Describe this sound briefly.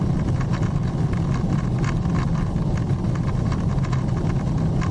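Steady in-flight cabin noise of a Boeing 777-300ER climbing out: a low drone from its GE90-115B turbofans at climb thrust, mixed with the rush of air past the fuselage.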